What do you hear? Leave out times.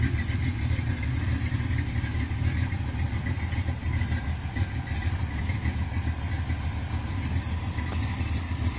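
1979 Ford pickup's 351 Windsor small-block V8 idling steadily through a Flowmaster exhaust, a deep, even sound with no revving.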